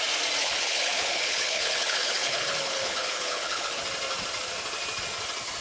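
Electric power saw cutting through a length of pipe. Its pitch sinks slowly and the sound eases off a little as the cut goes on.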